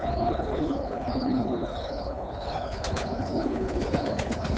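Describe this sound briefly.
Flock of domestic pigeons cooing, many short low coos overlapping, with a steady run of high, quick chirps from another bird above them and a few light clicks.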